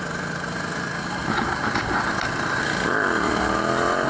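KTM 525 EXC single-cylinder four-stroke dirt-bike engine ticking over at low revs through a roundabout, then, about three seconds in, revving up and accelerating with its pitch climbing steadily. A few sharp clicks come just before the engine picks up.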